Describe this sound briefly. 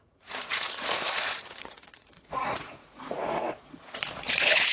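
Plastic trading-card packaging crinkling and rustling in several bursts as it is handled, after a few sharp clicks and taps.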